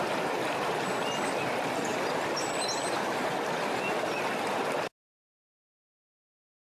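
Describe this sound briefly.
Steady rush of running water, like a stream.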